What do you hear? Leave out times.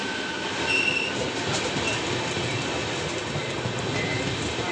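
Express train's LHB passenger coaches rushing past close alongside: a steady rumble and rattle of wheels on the track.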